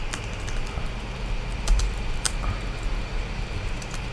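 Typing on a computer keyboard: a few scattered, irregularly spaced keystrokes, the sharpest about two and a half seconds in.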